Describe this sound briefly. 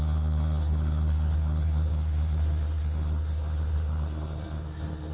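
Cabin drone of a twin-engine propeller aircraft in flight.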